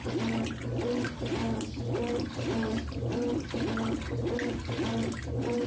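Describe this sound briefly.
Consul CWE13AB 13 kg top-load washing machine agitating at agitation level 4: water and clothes slosh in a quick, steady back-and-forth rhythm, with the motor's hum pulsing at each stroke of the agitator.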